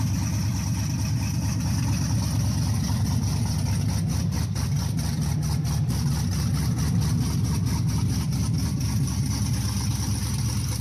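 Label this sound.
car engine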